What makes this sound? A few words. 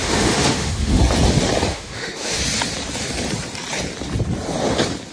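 skiing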